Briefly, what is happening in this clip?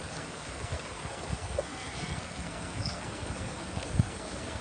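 Flowing stream water, a steady rushing.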